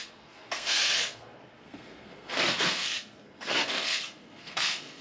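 Push broom sweeping wood chips and bark debris across a concrete floor: about five short swishing strokes with brief pauses between them.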